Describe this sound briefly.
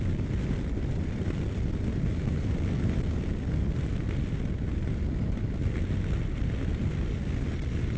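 Honda NC700X motorcycle riding at a steady cruise: the parallel-twin engine's drone blended with a steady low rush of wind and road noise on the microphone, with no gear changes or revving standing out.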